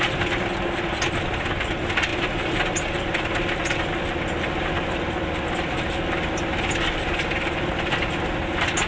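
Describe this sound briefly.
Goggomobil's air-cooled two-stroke twin engine running under way, heard inside the small car's cabin.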